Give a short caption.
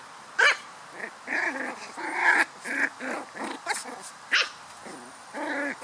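Toy poodle puppies play-fighting, growling and yapping.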